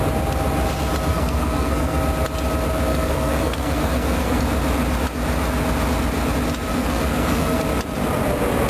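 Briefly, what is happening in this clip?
Freight train cars rolling past at close range.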